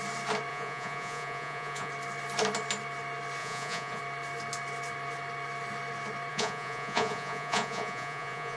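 Steady electrical hum with several constant whining tones from the sewer inspection camera equipment, broken by about seven sharp clicks scattered through, as the push cable is worked through the cast iron drain line.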